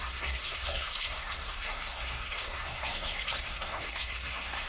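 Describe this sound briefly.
Water running and spattering in a small tiled bathroom: a steady hiss of falling drops.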